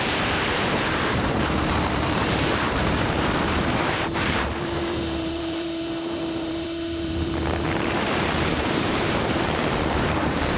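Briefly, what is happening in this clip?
Align T-REX 600E PRO electric RC helicopter in flight, heard from a camera mounted on the airframe: a steady hum with high-pitched whines from the motor and drivetrain, dipping briefly in pitch a couple of times.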